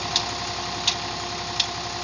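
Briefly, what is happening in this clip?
Massey Ferguson 260 tractor's three-cylinder diesel engine running steadily while it drives a tubewell pump through its PTO shaft and pulley.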